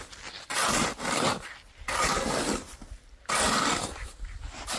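Shovel scraping and digging into a pile of sand and gravel, about four strokes a second and a half apart.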